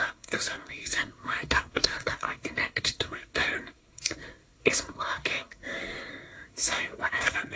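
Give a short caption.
Soft whispered talking, close to the microphone, throughout. Many sharp little clicks from long fingernails tapping run through it.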